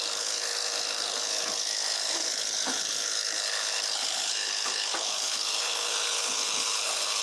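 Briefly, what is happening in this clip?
Electric dog-grooming clippers running with a steady buzzing hum while trimming a dog's face.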